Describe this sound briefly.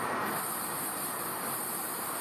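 Alstom Citadis Spirit light-rail train pulling away down the line.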